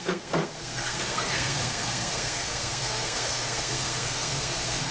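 A steady hiss with a low hum underneath it, running on without a break. A few sharp clicks in the first half second come from small glass e-juice dropper bottles being handled.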